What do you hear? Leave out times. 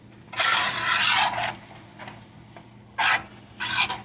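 A metal utensil scraping across a frying pan while stirring shrimp and vegetables: four scraping strokes.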